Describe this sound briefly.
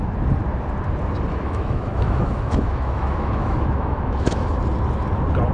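Steady low rumbling outdoor noise, heaviest in the bass, with a few sharp clicks.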